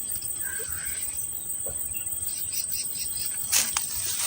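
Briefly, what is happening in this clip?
Insects chirring steadily in a high, even drone.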